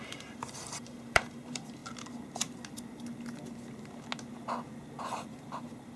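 Permanent marker writing on paper in a notebook: short, soft scratchy strokes with a few small clicks and taps, the sharpest click about a second in. A faint steady hum sits underneath.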